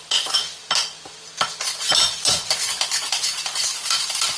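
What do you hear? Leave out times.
Metal teaspoon stirring and scraping around a ceramic bowl, mixing boric powder, sugar and water into a paste: a quick, irregular run of clinks and scrapes.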